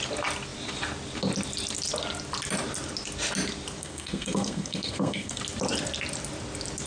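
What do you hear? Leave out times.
Close-miked wet slurping and chewing of creamy carbonara fettuccine: a run of short, sharp mouth sounds.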